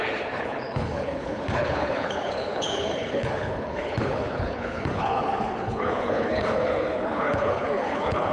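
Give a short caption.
Basketball game in a large, echoing gym: a basketball bouncing repeatedly on the hardwood floor, with players' and spectators' voices calling out and a few short high squeaks.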